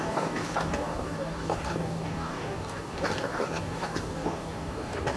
Müggelsee, Köpenick, Berlin, Deutschland - pier ambience
sitting on the pier in the early autumn sun, at Müggelsee near Berlin
(Sony PCM D50)
Berlin, Germany, 25 September 2016, 14:55